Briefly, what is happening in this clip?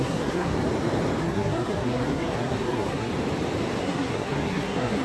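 Ocean surf breaking on a sandy beach, a steady rushing noise with no breaks.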